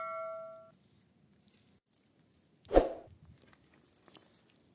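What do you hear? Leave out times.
A few knocks.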